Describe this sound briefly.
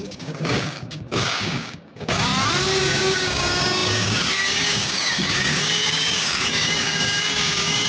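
Power drill boring through a wooden cupboard door.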